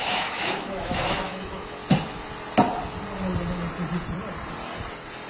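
Wet cement screed being scraped and levelled with a long metal straightedge, with two sharp knocks about two and three seconds in. A steady high-pitched whine runs underneath.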